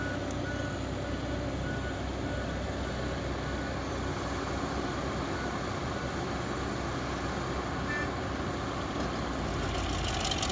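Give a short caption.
Sumitomo SH350 hydraulic excavator's diesel engine running steadily under digging load.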